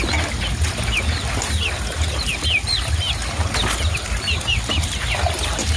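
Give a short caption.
Hands sorting through a wet fine-mesh net in shallow water, with small splashes and knocks, over a low rumble.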